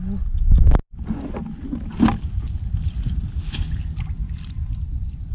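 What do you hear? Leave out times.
Hands groping in shallow mud and muddy water for catfish: irregular sloshing, squelching and small splashes, some louder than others.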